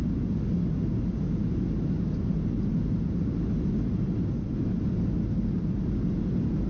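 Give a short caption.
Steady low rumble inside the cabin of a Boeing 737-800 with CFM56-7B engines running: engine and airflow noise that is constant, with no change in pitch or level.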